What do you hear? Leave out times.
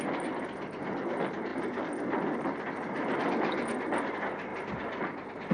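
Steady noise of a railway carriage.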